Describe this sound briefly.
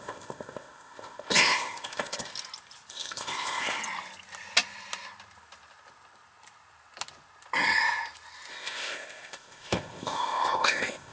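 Water dripping and trickling from the open end of a cleared PVC condensate drain line into a plastic drain pan. It opens with a brief loud burst as the line is blown out. Irregular rubbing and knocking of the PVC pipe being handled and refitted follows.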